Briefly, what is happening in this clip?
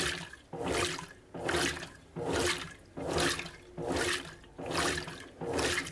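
Mueller Energy 8 kg top-load washing machine agitating a low-level load of whites.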